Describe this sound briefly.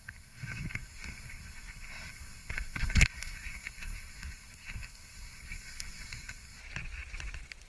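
Mountain bike rattling down a rough trail, heard from a helmet-mounted camera: wind rushing over the microphone, tyres rumbling over boards, roots and rock, and the chain and frame clattering.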